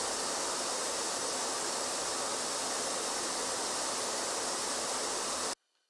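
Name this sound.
noise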